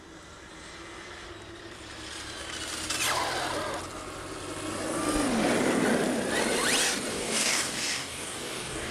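Radio-controlled car driven fast over asphalt, its motor whine rising and falling in pitch as it passes close, with tyre noise. It comes through loudest twice: briefly about three seconds in, and again over a couple of seconds past the middle.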